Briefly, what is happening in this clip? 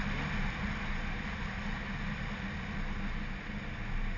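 Car running at track speed: a steady engine note under a dense rush of wind and tyre noise.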